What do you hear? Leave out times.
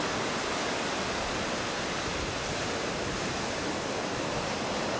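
Steady rushing wash of ocean surf on the beach, swelling slightly a few times.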